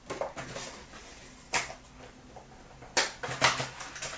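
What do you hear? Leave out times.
Hard plastic card holders and card packaging being handled and set down on a glass counter.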